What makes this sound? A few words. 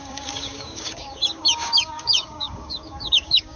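chicks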